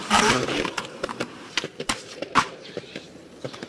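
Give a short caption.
Skateboard wheels rolling over rough pavement, broken by sharp board pops and landing clacks and a scrape of the trucks along a concrete ledge.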